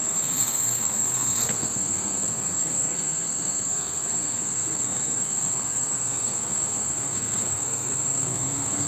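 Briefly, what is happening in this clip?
Steady, high-pitched insect drone, a continuous chorus of crickets or cicadas that holds unbroken throughout.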